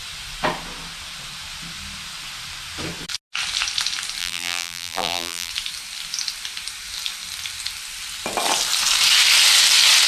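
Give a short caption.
Sliced onions frying faintly in oil in a wok, with a few light clicks.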